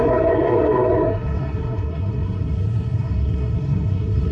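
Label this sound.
train horn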